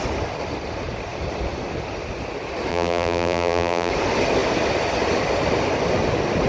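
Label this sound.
ocean surf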